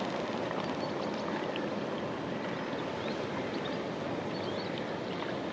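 Steady rushing noise of a passing inland cargo barge, its engine and the water churned along its hull, with a few faint short high ticks scattered through it.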